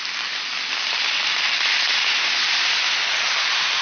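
Steady rain falling, a soft, even hiss that grows a little louder over the first two seconds.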